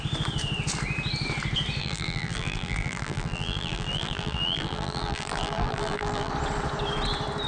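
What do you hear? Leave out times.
Birds calling again and again with short whistled notes that glide up and down.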